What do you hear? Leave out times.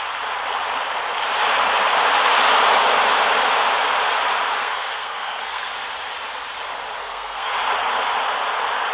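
Waves breaking and washing up a sandy shore.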